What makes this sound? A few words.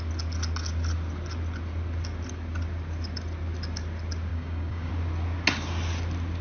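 kerosene lamp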